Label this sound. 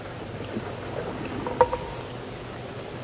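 water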